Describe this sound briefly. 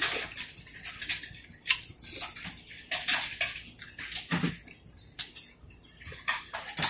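Cooked crab-leg shells snapped and cracked apart by hand in a run of sharp cracks.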